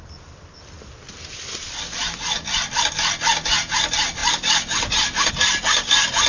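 Hacksaw cutting a steel reinforcing rod by hand: a rhythmic rasp, about three strokes a second, that starts about one and a half seconds in and grows louder.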